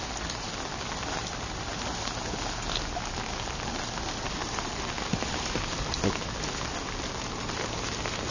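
Rain falling steadily, an even, unbroken hiss with a few faint drop ticks.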